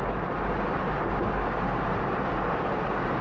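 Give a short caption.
Steady tyre and road noise of a car driving on a multi-lane road, with a low rumble underneath.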